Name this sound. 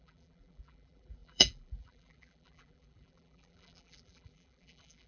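spoon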